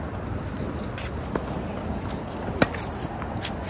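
Tennis ball hit with a racket during a rally: one sharp pop about three seconds in, with a fainter tick a little earlier, over a steady low outdoor rumble.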